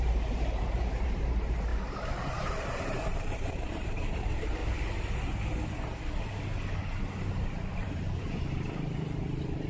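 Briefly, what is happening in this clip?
Road traffic on a rain-soaked street: tyres hiss and splash through standing water.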